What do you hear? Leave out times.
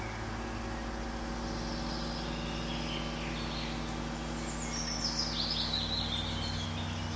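Fantasy ambience soundscape.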